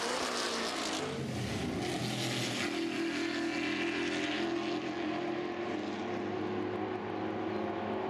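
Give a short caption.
Lola T70 Mk3B race cars with 5-litre Chevrolet V8s passing at speed one after another. Each engine note drops in pitch as the car goes by.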